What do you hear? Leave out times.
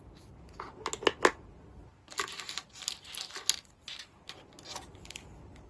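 Small plastic toy pieces handled between fingers: light clicks, taps and scratchy rubs in short bursts.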